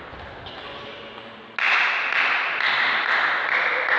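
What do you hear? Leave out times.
Table tennis ball clicking off the bats and table in a rally, echoing in a large gym hall. A few faint taps come first.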